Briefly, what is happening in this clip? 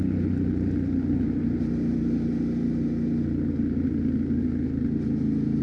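Yamaha Ténéré 700's 689 cc parallel-twin engine, on its stock exhaust, running steadily while the bike is ridden. It eases off briefly.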